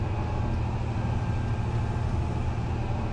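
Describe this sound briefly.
Fendt 933 Vario tractor's six-cylinder diesel engine running steadily while driving across the field, heard from inside the cab as an even, deep drone.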